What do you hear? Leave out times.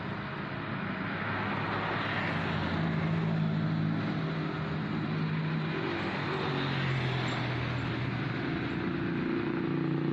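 Road traffic: a steady stream of motor vehicles passing close by, their engine notes swelling and fading in pitch as one after another goes past.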